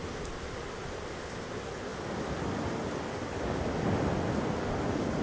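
Thunderstorm ambience: a steady rushing of rain and wind, with a low rumble of distant thunder that swells about two-thirds of the way through and then fades.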